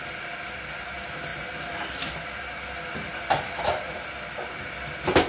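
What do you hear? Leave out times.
Chef's knife chopping a red onion on a wooden cutting board: a dozen or so sharp, irregular knocks of the blade on the board, over a steady background hum.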